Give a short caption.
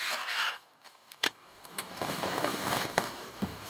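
Rooftop tent being set up.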